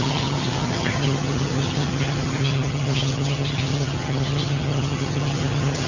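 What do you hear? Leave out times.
Shower spray running steadily into a bathtub, over a steady low hum, with a few faint clicks.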